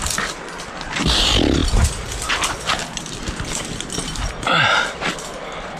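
Scattered clicks and scuffs of a climber jamming up a granite crack with a trad rack on his harness, and a short vocal sound that falls in pitch about four and a half seconds in.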